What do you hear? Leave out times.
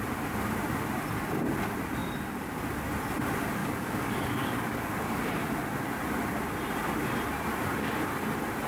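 A steady rumbling background noise.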